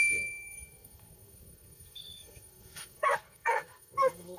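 Dog barking four times, about half a second apart, starting about three seconds in. A short metallic ding rings out at the very start.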